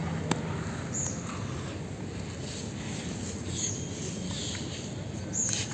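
Indian star tortoise biting and chewing soft fruit: faint wet munching with a sharp click about half a second in. A few short, high chirps come through about a second and a half, three and a half and five and a half seconds in.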